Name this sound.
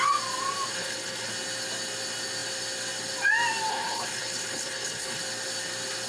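cat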